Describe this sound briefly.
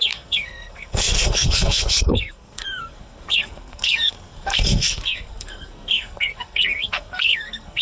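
Budgerigar chattering: a fast, continuous warble of short chirps and squeaks.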